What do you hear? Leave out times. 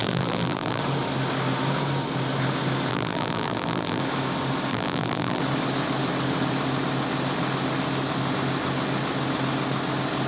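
John Deere 7920 tractor's six-cylinder diesel engine idling steadily at an even pitch.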